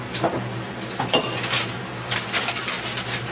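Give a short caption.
Clattering and scraping of small hard objects: many clicks and taps with hissy scrapes, and a few sharper knocks, over a steady low hum.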